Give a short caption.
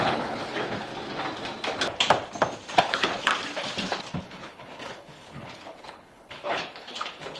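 Masonry demolition: bricks and broken mortar being knocked loose and clattering down in an irregular run of knocks and crashes.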